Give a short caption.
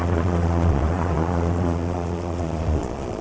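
Thunderstorm: rain with a steady low thunder rumble.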